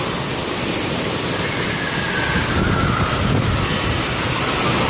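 Giant tipping water bucket dumping its load onto a water-park play structure: a steady, loud rush of falling water splashing down.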